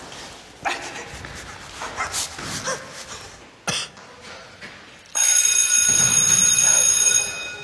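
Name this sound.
school bell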